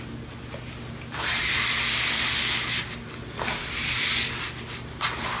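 Diamond-painting canvas panels rustling and sliding as they are handled and laid out. One long rustle starts about a second in, followed by a few shorter ones.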